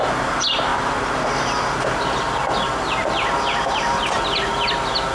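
Small birds chirping: a string of short, quick downward-sliding chirps that come thickest in the middle, over a steady hum.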